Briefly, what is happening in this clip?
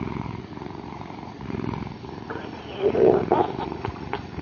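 Ginger tabby cat purring while being stroked under the chin.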